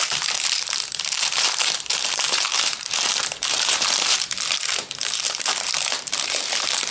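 Clear plastic packaging crinkling continuously as it is handled and unwrapped from around small bags of square diamond-painting drills, with frequent sharp crackles.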